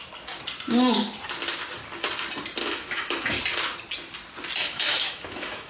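Forks clicking and scraping on ceramic plates during a meal, with scattered taps and one sharper clink about four and a half seconds in. A short hum from someone eating comes about half a second in.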